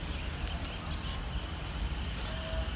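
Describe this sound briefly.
Outdoor ambience: a steady low rumble.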